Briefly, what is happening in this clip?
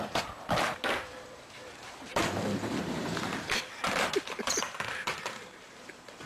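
Skateboard rolling on a backyard mini ramp surfaced with quarter-inch hardboard coated in spar urethane.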